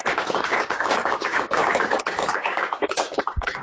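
A small group applauding: dense, overlapping hand claps that thin out near the end.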